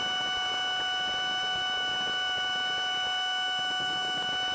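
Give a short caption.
Small boat's outboard motor running flat out at a steady speed: an unchanging, high-pitched whine.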